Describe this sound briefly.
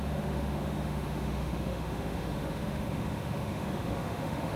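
An engine running steadily at idle, a low hum that keeps an even level with little change.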